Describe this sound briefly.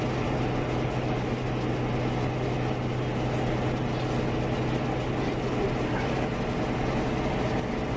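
Irisbus Crossway 12 LE low-entry bus heard from inside while driving: a steady low engine hum with road and running noise.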